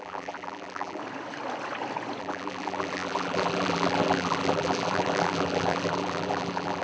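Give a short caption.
Mountain torrent rushing steadily.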